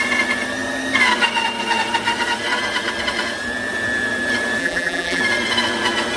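Benchtop bandsaw running with a steady whine while its blade cuts through a hardwood board. About a second in the tone drops slightly and gets louder.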